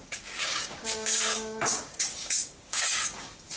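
Utensil stirring and scraping thick banana cake batter against the sides of a stainless steel pot, in rough strokes about twice a second. About half a second in, a steady tone holds for nearly a second and ends with a sharp knock.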